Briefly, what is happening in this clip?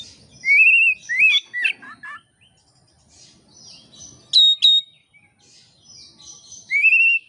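Oriental magpie-robin singing in separate loud whistled phrases. There are sharp high notes, a fast run of varied notes, and repeated down-slurred whistles, with short pauses between phrases.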